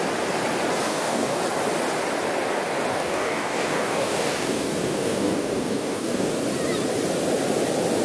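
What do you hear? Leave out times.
Ocean surf breaking and washing up the beach: a steady rushing of waves that swells and eases.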